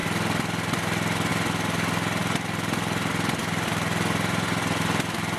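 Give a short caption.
Kohler 18 hp lawn tractor engine running steadily.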